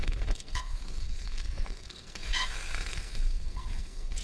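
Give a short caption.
Edamame sizzling in oil in a frying pan on a gas camp stove, with metal tongs clinking against the pan and a steel bowl several times as the pods are lifted out, each clink ringing briefly.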